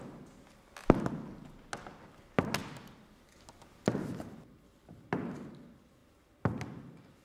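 Slow, heavy footsteps of hard-soled leather shoes on a wooden floor: six evenly spaced steps, about one every second and a quarter, each followed by a fading echo.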